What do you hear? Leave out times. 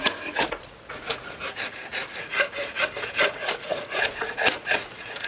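A hand tool shaving and scraping along an ash axe handle held in a vise, in fast repeated back-and-forth strokes.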